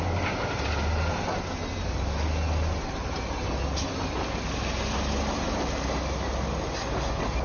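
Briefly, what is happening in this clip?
Heavy diesel machinery working: dump truck and crawler bulldozer engines rumbling steadily, swelling and easing under load, with a few sharp knocks along the way.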